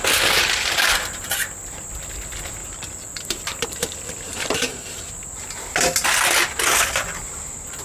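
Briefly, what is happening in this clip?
Cooked noodles being tipped into a pot of cheese sauce.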